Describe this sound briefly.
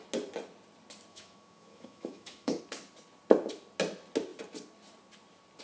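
Flat plastic soccer ball being kicked with a bare foot and bouncing on a hard stone floor, with bare feet slapping the floor: an irregular run of sharp thuds and slaps, echoing in a small room.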